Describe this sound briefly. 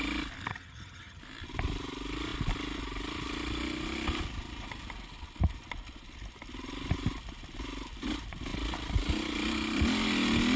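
2008 Husqvarna TXC 450's single-cylinder four-stroke engine being ridden hard off-road, the revs rising and falling as the throttle is opened and closed, with frequent knocks and rattles as the bike jolts over rough ground.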